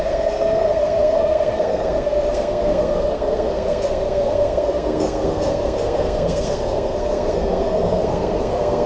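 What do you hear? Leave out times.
Running noise of an MTR Tuen Ma Line China-built (C-train) metro train heard from inside the passenger car.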